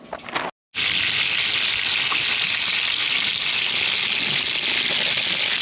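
Breaded black grouper fillets shallow-frying in hot oil in a pan: a loud, steady sizzle that starts suddenly about half a second in.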